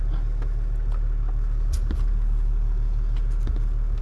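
Four-wheel-drive vehicle heard from inside its cab: a steady low engine drone with scattered small rattles and clicks from the cab.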